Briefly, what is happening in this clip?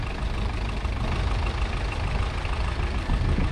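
A 1961 Massey Ferguson 35's 2.5-litre four-cylinder diesel engine runs steadily under load, pulling a two-furrow plough, as a low, even rumble.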